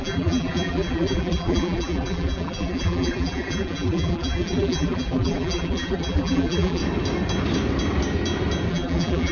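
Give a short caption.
Freight cars rolling steadily past a grade crossing: a constant rumble of steel wheels on rail. Over it, the crossing bell rings in rapid, even strokes.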